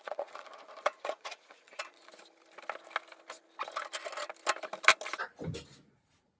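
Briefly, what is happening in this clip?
A hand tool scraping and rubbing on wood in quick, irregular strokes, as wood is shaped by hand with an abrasive tool.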